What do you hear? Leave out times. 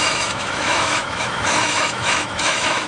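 Hand-held gouge cutting into a spinning wooden workpiece on a lathe: a loud scraping, shaving sound over the steady whine of the running machine.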